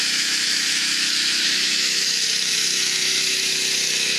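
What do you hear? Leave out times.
Troy-Bilt 5550-watt portable generator running steadily under its own engine, a loud, even drone with a strong exhaust hiss, reading about 93 to 94 dB on a meter 10 feet away.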